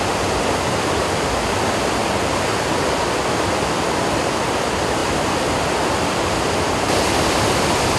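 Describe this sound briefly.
A swollen, muddy river in flood rushing steadily.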